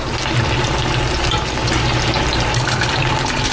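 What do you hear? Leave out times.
Battered eggplant slices deep-frying in a pan of hot oil.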